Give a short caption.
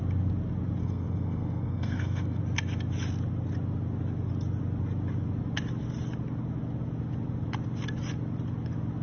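Thin laser-cut plywood baffle pieces clicking, tapping and scraping as they are slotted together by hand, over a steady low hum.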